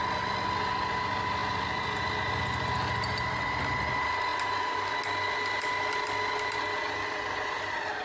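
Milling machine spindle running with a steady whine, a low rhythmic rumble underneath that stops about halfway through, and a few light clicks; near the end the whine falls in pitch and dies away as the spindle winds down.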